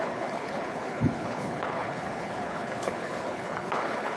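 Sporadic distant fireworks: a few sharp pops spread a second or two apart and one duller low boom, over a steady background hiss.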